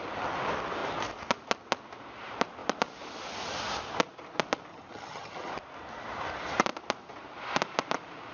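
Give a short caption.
Aerial firework shells bursting in rapid succession at a fireworks display, sharp bangs one after another over a steady crackle of burning stars.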